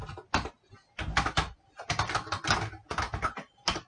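Typing on a computer keyboard: short runs of key clicks with brief pauses between them.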